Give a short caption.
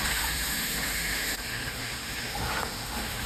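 Tap water running and splashing into a plastic basin while crabs are washed by hand.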